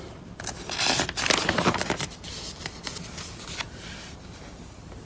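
Magazine page being turned by hand: paper rustling and sliding for about two seconds, then a few faint, soft paper ticks as the page settles.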